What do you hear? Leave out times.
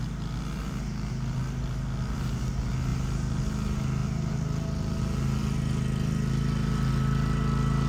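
Small gasoline engines running steadily: a handheld string trimmer cutting grass, with a stand-on mower's engine alongside.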